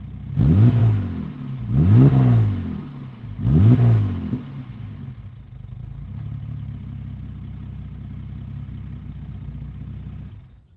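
1970 Mercedes-Benz 280SL's fuel-injected straight-six engine idling, blipped three times in quick succession, each rev rising and then falling back. It then settles into a steady idle that cuts off near the end.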